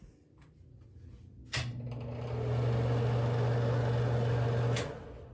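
Bathroom ceiling exhaust fan switched on with a click about one and a half seconds in. Its motor hum and rush of air build over about a second and hold steady, then it is switched off with a click about three seconds later and dies away.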